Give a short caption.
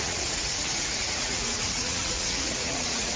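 Steady background hiss with faint, indistinct voices in the distance.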